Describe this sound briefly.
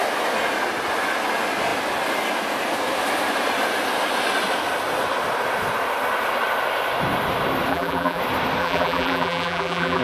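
ED4M electric multiple unit passing close by at speed: a steady rush of steel wheels on the rails, with clicks as the wheels cross rail joints.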